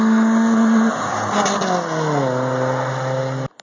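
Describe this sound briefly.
Subaru Impreza 2.5RS's 2.5-litre flat-four engine runs at steady high revs as the car comes by. Its pitch drops as it passes and pulls away.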